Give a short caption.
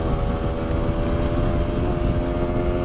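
Bajaj Pulsar RS200's single-cylinder engine pulling away and accelerating.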